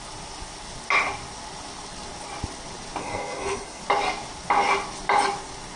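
A knife scraping shredded fresh cabbage off a wooden cutting board into a pot: a sharp knock about half a second in, then a run of about five short scrapes roughly half a second apart near the end, over a faint steady sizzle.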